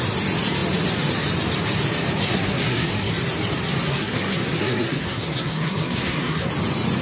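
Air spray gun hissing steadily as it sprays black paint onto a motorcycle muffler, with a steady low hum underneath.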